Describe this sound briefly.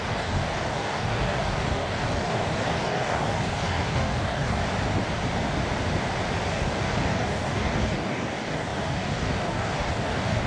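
Floodwater pouring through the open spillway gates of Pensacola Dam and churning in the river below: a steady rush of water.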